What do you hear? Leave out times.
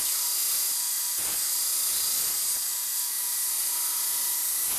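2x72 belt grinder with a 2 hp motor on a variable-frequency drive, running on a 3D-printed drive wheel while steel is ground against the abrasive belt: a steady high hiss over the motor's whine.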